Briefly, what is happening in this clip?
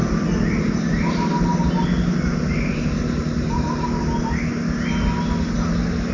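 Birds calling over a steady low hum.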